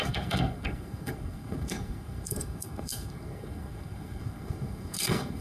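Screwdriver working screws into a hard drive held in a sheet-metal drive cage: scattered small metallic clicks and ticks, with one louder noise near the end.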